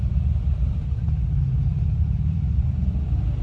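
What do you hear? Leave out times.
An off-road rock crawler's engine running under load as it climbs a steep rock ledge, over a steady low rumble.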